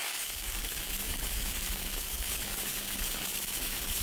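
Liquid boiling and sizzling hard in a large iron wok. A low rumble joins it about half a second in.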